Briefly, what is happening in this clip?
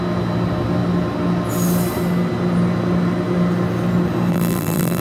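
CPTM Series 9500 electric multiple unit moving slowly alongside the platform, with a steady low electric hum from its traction equipment.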